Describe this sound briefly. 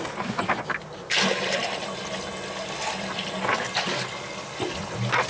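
Water poured from a plastic bucket into a funnel and running down a new PVC drain pipe, a water test of the pipe's joint with the old cast iron stack.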